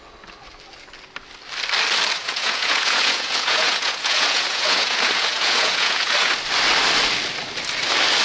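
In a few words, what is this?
dry brush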